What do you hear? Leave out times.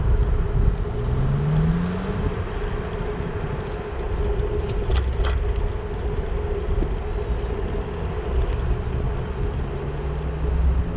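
Wind rumbling on the microphone of a handlebar-mounted camera while riding along a road, with a steady hum underneath and cars passing.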